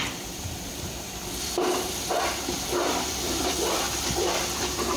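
Tomato-onion masala sizzling in a pot with a steady hiss as a spatula stirs freshly added yogurt into it. The stirring starts about one and a half seconds in, scraping about twice a second, and there is a single sharp tap just after the start.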